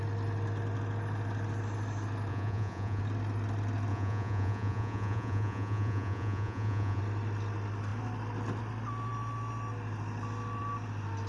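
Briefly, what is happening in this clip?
Ingersoll Rand SD-25D single-drum soil compactor running steadily while driven over sand, its engine giving a deep, even hum.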